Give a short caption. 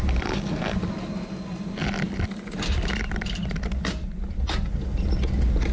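Alpine coaster sled running down its steel rail track at speed.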